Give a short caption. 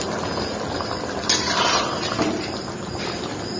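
Thick fish curry simmering in a wide metal kadai on a gas stove while a flat spatula stirs it.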